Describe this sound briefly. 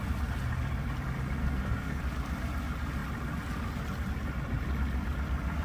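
Yamaha V225 V6 two-stroke outboard running steadily at trolling speed.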